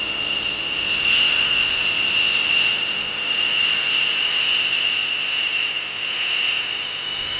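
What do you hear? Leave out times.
Lockheed F-117 Nighthawk's twin General Electric F404 turbofans running as the jet taxis: a steady high-pitched turbine whine over a rushing jet noise, the whine edging up slightly in pitch late on.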